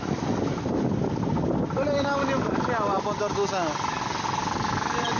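Motorcycle engine running as the bike rides along.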